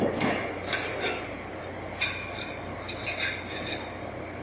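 Ceramic tiles clinking and clacking against each other as they are picked up and handled: two sharp clacks near the start, then a few lighter clicks.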